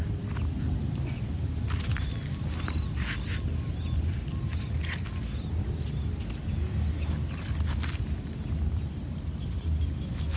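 A run of short, high chirps, about two a second, starting about one and a half seconds in and stopping a little before the end, over a steady low rumble and light rustling.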